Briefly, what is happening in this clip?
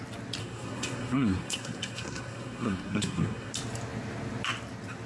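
Close-miked chewing and lip-smacking of a mouthful of food, with scattered wet mouth clicks and three brief hummed sounds of the voice.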